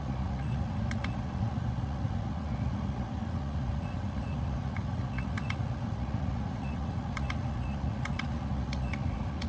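Steady low background hum with faint light clicks scattered through, several of them in quick pairs.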